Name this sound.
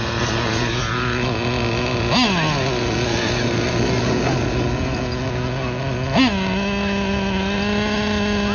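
RC car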